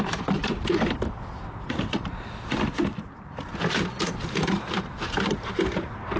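Irregular sharp plastic knocks and clatter from a bait bucket being handled on a kayak, with live mullet inside, about a dozen hits over the few seconds.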